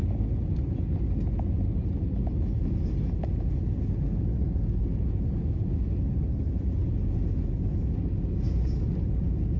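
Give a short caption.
Cabin sound of an Airbus A320 with CFM56 engines landing.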